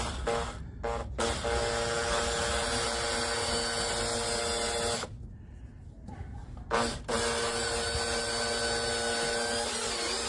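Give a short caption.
Makita 18V cordless drill with a stepped drill bit boring into the sheet-metal inner wheel arch. A few short trigger blips come first.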